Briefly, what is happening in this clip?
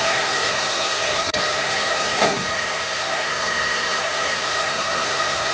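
A powerful 12-volt DC cooling fan rated at over 100 CFM spins up from a standstill.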